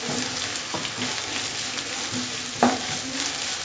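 Wooden spatula stirring and scraping grated coconut, shallots and curry leaves in a non-stick wok, over a light sizzle of frying. Small scrapes and clicks throughout, with one sharper click near three seconds in.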